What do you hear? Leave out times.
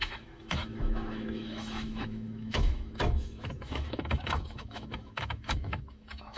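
Plastic dash parts under the dashboard of a Ford F-150 being pushed and forced into place: a run of irregular clicks and knocks.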